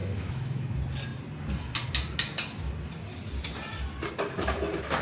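Metal utensils clinking against a cooking pot: four sharp clinks in quick succession about one and a half seconds in, then scattered lighter knocks.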